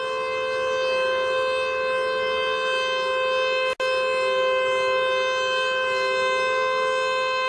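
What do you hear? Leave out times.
Federal Signal Eclipse 8 outdoor warning siren sounding its steady Alert tone for a weekly test: one unbroken pitch with a weird, rough noise in it that comes from the siren itself.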